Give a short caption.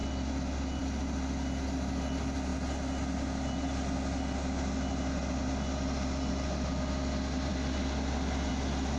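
Bomag BW 164 AD tandem roller's diesel engine running steadily as the roller works fresh asphalt.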